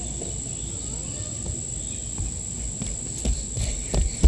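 Outdoor ambience: a steady high-pitched insect drone over a low rumble of wind on the microphone. From about three seconds in, a run of knocks and thumps grows louder as the pole-mounted camera is handled on the asphalt roof shingles.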